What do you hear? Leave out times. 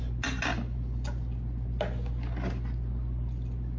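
Table knife clicking and scraping against a crisp tostada and a ceramic plate.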